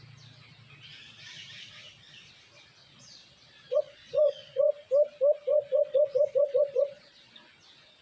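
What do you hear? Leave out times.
White-eared brown dove calling.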